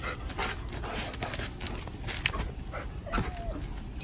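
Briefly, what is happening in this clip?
Sounds of a dog.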